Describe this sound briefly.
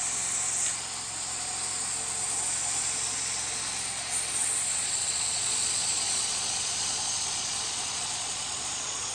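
Hydro-jetter's high-pressure water jet, rated at about 4,000 PSI, spraying inside a drain pipe as a steady high hiss, with a faint low hum beneath.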